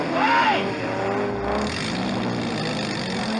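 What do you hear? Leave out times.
Demolition derby car's engine revving up and down repeatedly, heard from inside the stripped-out cabin.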